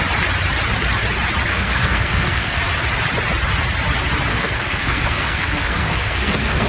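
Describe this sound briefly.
Steady outdoor background hiss with a low rumble underneath, even throughout with no distinct events.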